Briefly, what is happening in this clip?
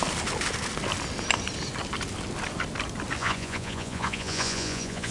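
Mouth sounds of eating: chewing, with a scatter of small clicks and smacks throughout.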